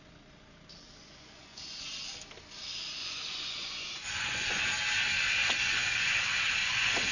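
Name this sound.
hiss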